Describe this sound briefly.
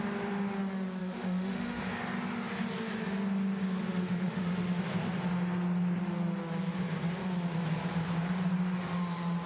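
Race car engines running and revving on the circuit, their pitch rising and falling with throttle and gear changes.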